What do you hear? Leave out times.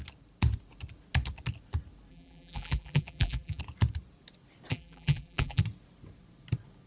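Typing on a computer keyboard.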